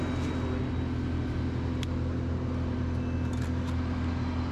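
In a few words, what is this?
engine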